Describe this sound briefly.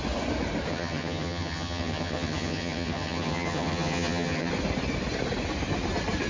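Freight cars of a passing train rolling by close: a steady loud rumble of steel wheels with clickety-clack over the rail joints.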